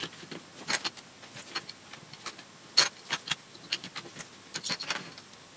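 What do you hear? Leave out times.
Plastic Lego bricks clicking and rattling as they are handled and pressed together, in quick irregular ticks and scrapes.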